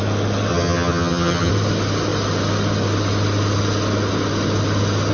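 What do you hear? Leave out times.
Heavy diesel engines of large hydraulic excavators loading dump trucks, running with a steady low drone that holds an even pitch and level throughout.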